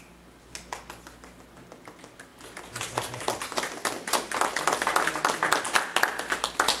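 A small class audience applauding: a few scattered claps at first, building into fuller, steady clapping about two and a half seconds in.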